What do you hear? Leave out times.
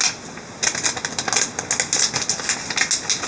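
Trading cards being handled and sorted by hand.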